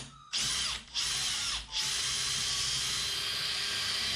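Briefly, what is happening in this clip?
Cordless drill drilling out an aluminium pop rivet.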